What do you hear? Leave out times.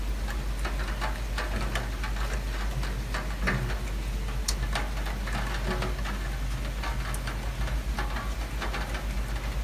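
Light rain, with raindrops ticking and dripping irregularly onto a window and sill, over a low steady hum.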